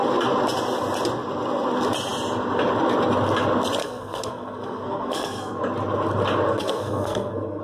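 Vertical form-fill-seal pouch-packing machine running, a steady mechanical hum broken by sharp clacks of its mechanism about twice a second as it seals and cuts spice sachets.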